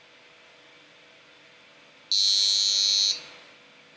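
Small buzzer module on an Arduino board sounding one steady high-pitched beep, about a second long, starting a little past halfway. It is the tone the program plays when the rotary encoder's count reaches the first preset value.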